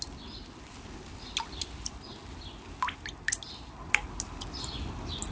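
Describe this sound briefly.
Water dripping: single sharp drops plink one at a time, about nine of them with irregular gaps. Faint bird chirping sounds behind them.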